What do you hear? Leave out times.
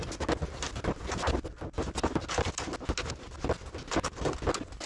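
Copper stitching wires being snipped and pulled out of a plywood kayak's seams: a rapid, irregular run of small clicks and ticks.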